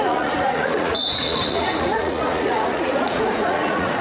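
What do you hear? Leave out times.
Crowd chatter echoing in an indoor sports hall.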